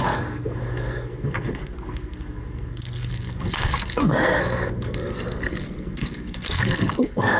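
A lively fish being unhooked in a landing net at the boat's side: scattered sharp clicks and rattles as pliers work the lure's hooks free, with splashes as the fish thrashes in the water.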